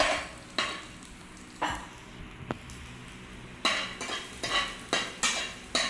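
A metal spoon scraping and stirring chopped garlic around a nonstick frying pan in short strokes, with a soft sizzle of the garlic in a little hot oil. The strokes pause about two seconds in, then come quicker, about three a second.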